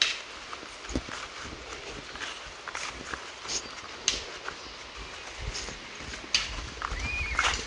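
Footsteps on a rocky dirt trail: faint, irregular crunches and knocks of shoes on soil and stones while walking.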